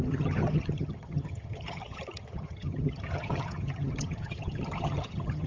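Wind buffeting the microphone as a low rumble, with small choppy waves lapping and splashing against a kayak's hull. The splashing gets louder near the end.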